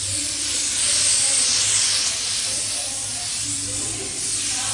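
Steady rushing hiss of air over a low, even electric motor hum, like a small mains-powered blower running continuously.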